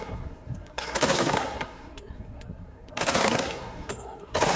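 Arms Tech Compak-16 short-barrelled carbine firing three short full-auto bursts, each under a second long, about a second apart.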